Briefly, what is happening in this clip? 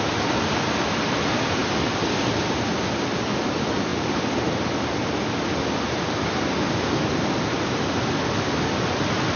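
Ocean surf breaking in the shallows: a steady, even rush of white water.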